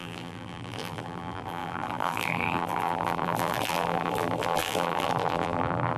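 A Dum Dums lollipop wrapper crinkling as it is pulled off. The crackling grows louder from about two seconds in, with a few sharp crackles.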